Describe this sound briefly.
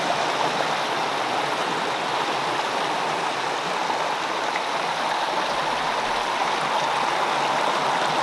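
Mountain stream rushing and splashing over rocks, a steady noise of running water.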